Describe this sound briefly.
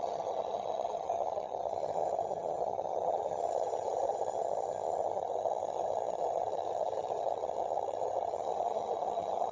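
Electric drive motor and gearbox of a radio-controlled Hino 500 tractor-trailer whirring steadily as it drives over dirt, its pitch shifting slightly with speed, with a few low thumps from the wheels on bumps.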